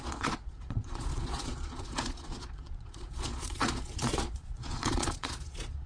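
Costume jewelry being handled on a tabletop: metal chains, beads and bangles clinking and rattling against each other in irregular short bursts.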